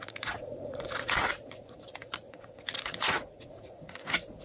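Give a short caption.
Sticky slime strips being peeled out of the cells of a plastic mould tray.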